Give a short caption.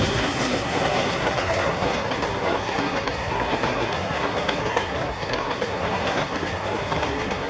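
An ALCO WDM3A diesel locomotive runs past at speed with its engine working hard. A long rake of passenger coaches follows, wheels clattering over the rail joints. The sound eases off as the last coaches go by.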